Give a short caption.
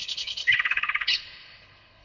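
Birds chirping and calling: a run of short, high chirps and whistled calls, many falling in pitch, with brief pauses between them.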